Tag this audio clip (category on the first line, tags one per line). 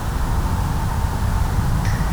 Soundscapes > Nature
alice-holt-forest
natural-soundscape
raspberry-pi
soundscape
phenological-recording
meadow
nature
field-recording